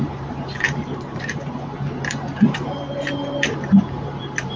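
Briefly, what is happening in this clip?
Light, irregular metal clicks and taps as a threaded lens retaining ring is screwed down by hand into a laser lens tube with a mounting tool, over a steady low hum.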